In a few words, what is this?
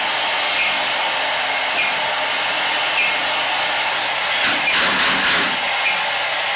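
CNC router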